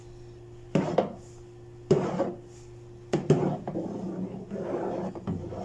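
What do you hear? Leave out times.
A metal spoon stirring and scraping around a plastic bowl of foaming baking-soda and vinegar fabric-softener mix, stirred to knock the foam down.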